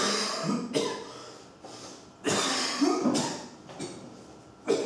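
A man coughing into his fist in a fit of about five coughs, each starting suddenly and trailing off.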